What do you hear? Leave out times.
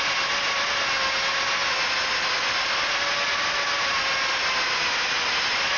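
A micro FPV quad's four HGLRC 1104 7500kv brushless motors spinning Gemfan 3018 props, heard from on board: a steady buzzing whine whose pitch drifts gently up and down with throttle.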